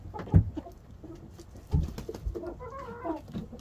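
Hens clucking, with one wavering call about three seconds in, and a few dull knocks.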